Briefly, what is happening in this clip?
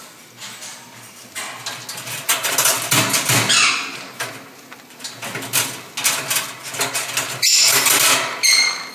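A hybrid green-cheeked conure rattling the wire door of its metal cage with its beak and feet as it works the latch open: irregular metallic clicks, clinks and scrapes, with a few louder rattles.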